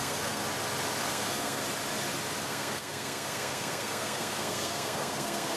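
A 2000 Chevy Cavalier's four-cylinder engine idling, heard close up in the engine bay as a steady rushing run, with a short dip about halfway through. The engine has a vacuum leak through a leaking power brake booster, and the idle changes as pliers pinch off the booster's vacuum hose.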